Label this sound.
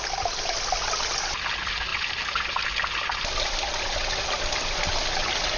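stream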